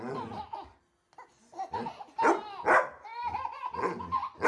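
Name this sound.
dog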